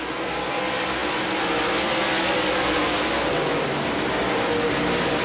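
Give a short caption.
Dirt-track modified race cars' V8 engines running hard at racing speed, several cars together.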